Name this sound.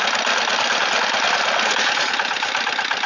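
diesel engine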